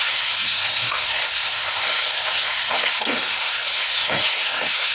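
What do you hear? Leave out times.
Fish pieces shallow-frying in hot oil in a non-stick pan.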